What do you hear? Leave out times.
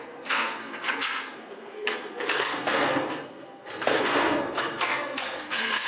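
AK-74 assault rifle being stripped and reassembled at speed by hand: a quick, irregular run of metallic clacks, clicks and snaps as parts are fitted and locked into place, with knocks of steel parts set down on the table.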